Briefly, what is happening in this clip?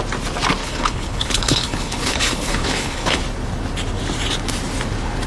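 Pen writing on a paper envelope: short, irregular scratchy strokes with light taps and paper rustling.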